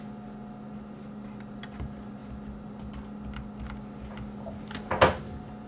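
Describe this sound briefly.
Computer mouse clicks and keyboard key presses, scattered and faint.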